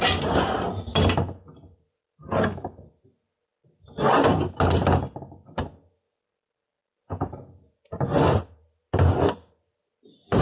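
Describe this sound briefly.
Steel parts of a tire changer's duck head adapter being taken apart by hand: scattered knocks and clanks of metal pieces handled and set down on a table, with denser spells of scraping and clicking as locking pliers and a ratchet wrench work the bolts loose.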